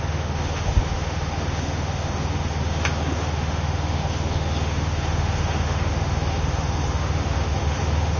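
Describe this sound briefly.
A steady high-pitched insect chorus over a low, even rumble, with a few faint clicks.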